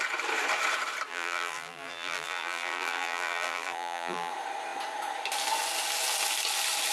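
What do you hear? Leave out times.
A hand-operated food chopper chopping onion.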